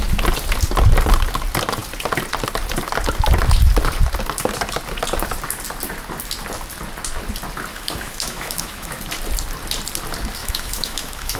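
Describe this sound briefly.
Gentle rain falling on a backyard, a steady hiss with many scattered drop ticks.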